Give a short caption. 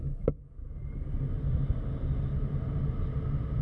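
Wind rushing and buffeting over the microphone in flight beneath a paraglider wing, a steady low rumble.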